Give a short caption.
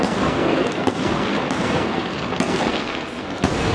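Aerial fireworks shells bursting in quick succession: repeated sharp bangs over a constant dense rumble of further bursts.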